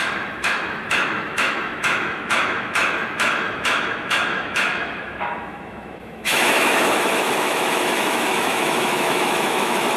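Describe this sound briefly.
Hose-fed power wrench working a large nut on a rotary kiln section.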